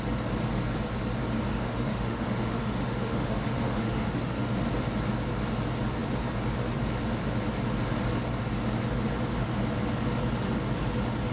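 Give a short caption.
Steady mechanical drone with a constant hum and no breaks or changes.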